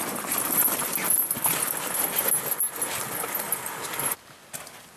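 Snowblower with its engine off being wheeled out over gravelly dirt: crunching wheels and rattling, knocking metal, stopping abruptly about four seconds in.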